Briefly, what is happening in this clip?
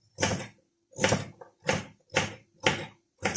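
Kitchen knife chopping a carrot into thick chunks on a wooden cutting board.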